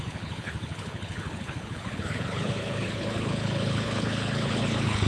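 A small engine running with a rapid, even low pulse; a steadier low hum joins about two seconds in and grows slightly louder.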